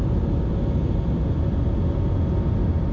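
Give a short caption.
Cabin noise of an Airbus A320-family airliner climbing after takeoff: the steady, deep noise of its jet engines and the air rushing past, with a couple of faint steady tones over it.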